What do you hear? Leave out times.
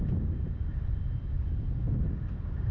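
Diesel engine of a Volvo compact excavator running steadily with a low rumble.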